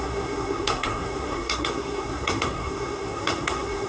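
A small plastic button pressed repeatedly: five pairs of sharp press-and-release clicks, about one pair a second, over a faint steady hum. This is the channel-search button on FPV goggles being stepped through channels to find the drone's video signal.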